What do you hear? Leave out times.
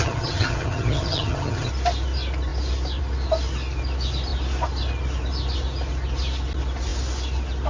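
Chickens clucking among many faint small-bird chirps.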